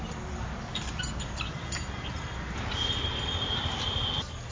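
Light clicks and snaps of banana flower florets being pulled apart and trimmed against a hand blade, over a low steady rumble. A steady high-pitched animal call holds for about a second and a half past the middle.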